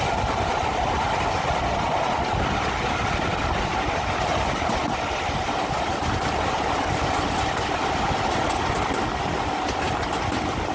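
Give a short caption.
Heritage diesel-hauled train running on the line, with steady engine and running noise and scattered clicks of wheels over rail joints.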